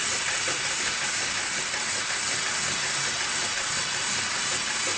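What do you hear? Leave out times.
Automatic industrial sewing machine running steadily as it stitches through a thick stack of cotton cloth to make a buffing wheel, with a steady hiss over it.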